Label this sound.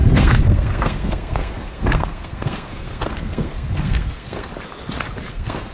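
footsteps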